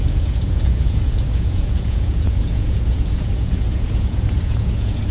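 Steady garden ambience: a constant high-pitched chirring of insects over a low rumble.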